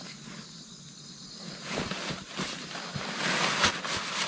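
Rustling of a fabric bag being pulled and handled out of a backpack. It starts about two seconds in and is loudest near the end.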